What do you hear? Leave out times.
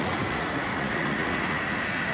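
Steam locomotive running past with a rapid, even rhythm of beats and clanking.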